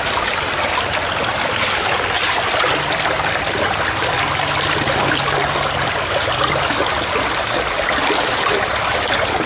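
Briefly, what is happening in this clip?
Shallow rocky stream running and trickling over stones.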